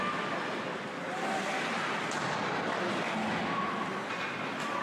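Ice hockey game sounds in an echoing rink: distant voices calling out, and two sharp knocks a little over two and about three seconds in, the first the louder.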